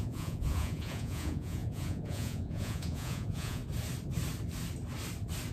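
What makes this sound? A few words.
paint applicator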